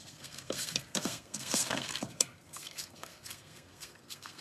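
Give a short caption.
Water squeezed out of salted, rinsed cabbage dripping and splashing into a plastic colander as handfuls are wrung in gloved hands.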